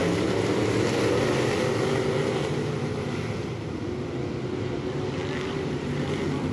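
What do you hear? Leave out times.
Several dirt-track Bomber stock cars running their engines as the field circles the oval.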